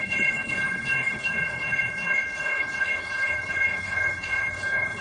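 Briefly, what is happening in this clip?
Double-stack intermodal freight cars rolling past with steady wheel and rail noise.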